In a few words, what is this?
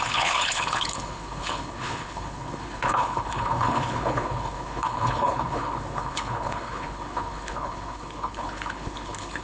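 pouring liquid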